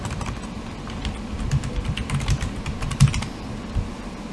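Computer keyboard typing: a quick run of keystrokes, densest from about one and a half to three and a half seconds in, with a few single key clicks around it.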